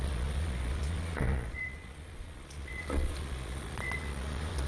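A steady low rumble with two thumps: the first loud and sharp about one and a half seconds in, the second softer about three seconds in. From about two seconds in, short high beeps repeat roughly once a second.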